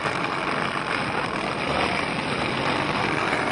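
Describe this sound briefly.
Skateboard wheels rolling over brick paving in a steady rumble.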